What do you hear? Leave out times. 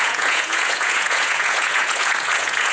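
Audience applauding, dense and steady clapping from a large crowd.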